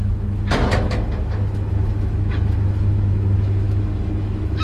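A clank of a footstep on steel scaffold decking about a second in, over a steady low outdoor rumble. A few short falling bird calls sound near the end.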